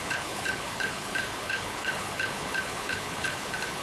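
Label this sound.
pip tone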